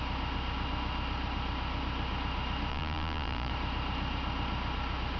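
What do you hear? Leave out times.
Isuzu 4HK1T four-cylinder turbodiesel idling steadily while being test-run on a stand, with a steady high whine over the rumble.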